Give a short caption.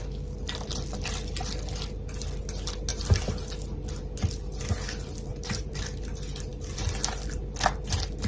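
Silicone spatula folding mashed tofu and persimmon in a stainless steel bowl.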